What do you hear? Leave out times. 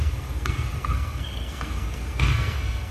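Basketball bouncing on a hardwood gym floor: a series of sharp, irregular knocks.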